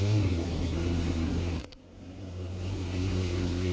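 BMW S1000R's inline-four engine idling steadily. The sound drops out sharply a little before halfway, then builds back up over about a second.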